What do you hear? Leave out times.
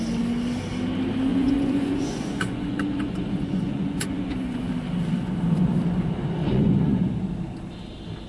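Inside a moving car: steady road and engine rumble, with a few short knocks.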